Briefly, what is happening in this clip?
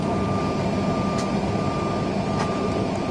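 Airliner cabin noise with the jet on the ground: a steady rush of air from the ventilation, with a constant low hum and a thin high whine from the aircraft's machinery.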